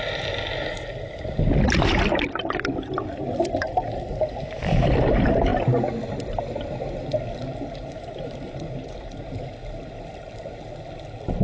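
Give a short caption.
Scuba regulator breathing heard underwater.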